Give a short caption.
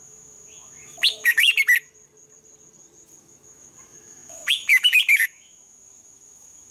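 Red-whiskered bulbul singing.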